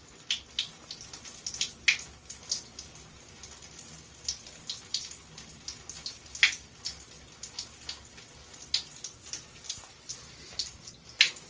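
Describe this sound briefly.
Water dripping and trickling.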